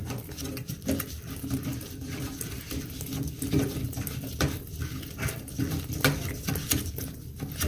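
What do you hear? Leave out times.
A gloved hand works the plastic coupling nut of a toilet fill valve's supply hose under the tank. It makes a steady run of small scratchy rubbing and clicking noises.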